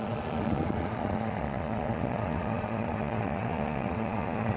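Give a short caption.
Claas Lexion combine harvester running while harvesting grain.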